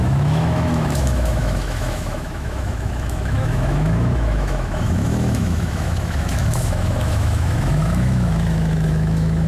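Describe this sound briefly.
Off-road buggy's engine revving up and falling back again and again under load as it crawls up a muddy gully.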